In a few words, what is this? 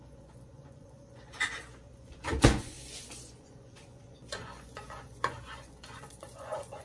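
pot and spoon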